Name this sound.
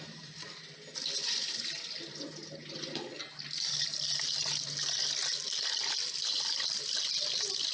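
water tap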